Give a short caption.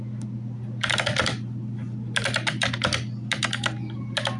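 Fast typing on an Armaggeddon SMK-2C mechanical keyboard with clicky blue switches: quick runs of key clicks in bursts, with short pauses between them, over a steady low hum.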